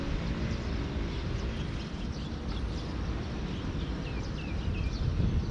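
Outdoor ambience: a steady low rumble, with a bird giving a series of short falling chirps from about two and a half seconds in.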